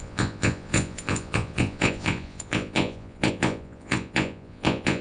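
Steel ball-peen hammer striking a welded steel bearing housing in a run of sharp metal-on-metal taps, about three a second, each with a short ring: driving press-fit bearings and a collar into the housing.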